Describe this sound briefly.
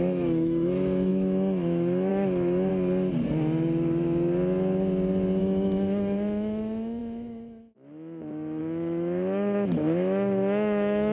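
Snowmobile engine running hard, its pitch rising and falling over and over as the throttle is worked.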